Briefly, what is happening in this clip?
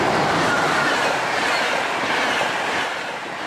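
Electric VR InterCity train of double-deck coaches approaching and passing at speed.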